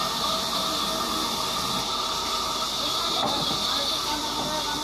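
Large sawmill band saw running and cutting a mahogany beam as it is fed through the blade, a steady hiss. One sharp knock about three and a half seconds in.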